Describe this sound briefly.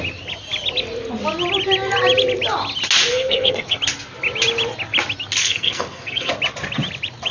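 Ducklings peeping rapidly and continuously while feeding, with scattered sharp taps of bills on the steel food bowl.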